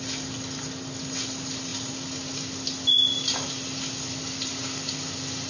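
Grated carrot being scraped off a metal tray with a spatula into a steel bowl of hot oil, with one short metallic clink about two and a half seconds in, over a steady low hum.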